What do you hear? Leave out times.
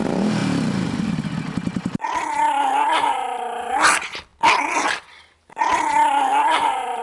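Motorcycle engine running.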